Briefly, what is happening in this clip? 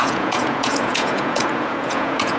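A deck of tarot cards being shuffled by hand.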